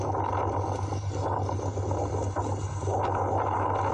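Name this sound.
wind and rain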